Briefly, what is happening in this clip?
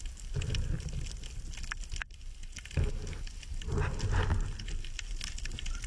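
Underwater sound through a camera housing: a low, muffled rush of moving water with a constant crackle of fine clicks, swelling louder a few times.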